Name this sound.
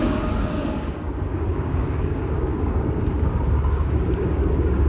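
freight train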